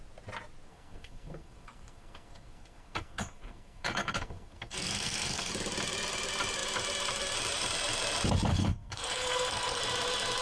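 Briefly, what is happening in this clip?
Cordless drill driving screws into a wooden plank wall.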